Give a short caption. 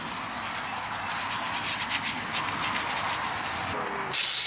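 A wheel brush scrubbing faintly over a wet alloy wheel.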